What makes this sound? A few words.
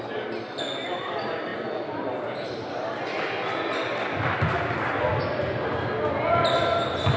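buzzer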